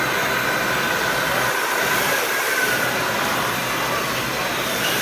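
Large-scale RC Caterpillar 993K wheel loader model running, its hydraulic pump whining steadily with slight shifts in pitch as it lifts a full bucket of gravel.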